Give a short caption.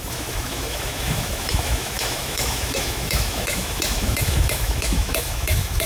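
Knife blade struck repeatedly into the shell of a young coconut to split it open and get at the flesh.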